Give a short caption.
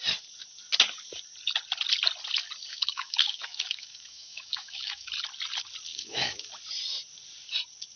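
Light splashing and sloshing of shallow river water, with scattered short knocks and scrapes.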